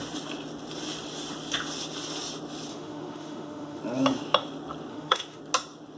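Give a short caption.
Fork and knife clinking and scraping against a plate.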